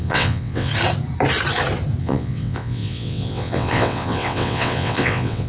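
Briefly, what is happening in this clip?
Steel spoon scraping against the sides of a stainless steel bowl in short, uneven strokes, beating besan (gram flour) batter smooth for boondi.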